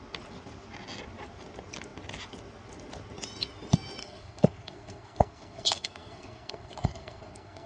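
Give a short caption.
A man chewing and handling food by hand.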